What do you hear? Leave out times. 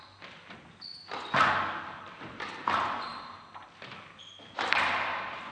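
Squash ball being struck back and forth in a rally on a glass court.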